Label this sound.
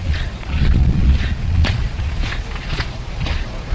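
footsteps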